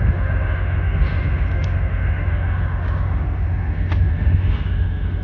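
A low, steady outdoor rumble with no clear events in it.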